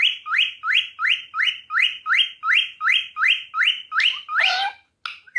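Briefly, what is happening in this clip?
Pet parrot calling.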